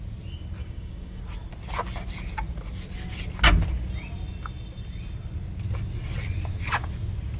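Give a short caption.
Kitchen knife cutting raw goat testicles on a wooden chopping board: soft rubbing and scraping of blade and flesh, with scattered clicks of the blade on the board.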